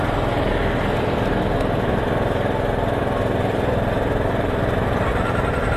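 Kawasaki ZX-25R's 250 cc inline-four engine running steadily while the motorcycle stands still, heard from the saddle.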